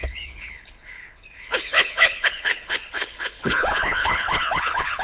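High-pitched laughter in a string of short bursts, starting about two seconds in and growing denser and louder for the last couple of seconds.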